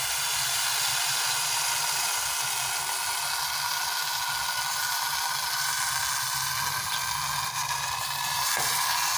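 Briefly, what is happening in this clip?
Handling knocks and rubber rubbing on a balloon.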